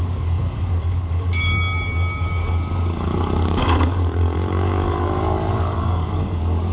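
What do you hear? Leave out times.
Steady low rumble of a motor vehicle's engine.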